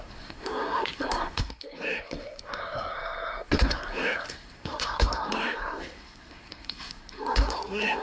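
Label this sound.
axe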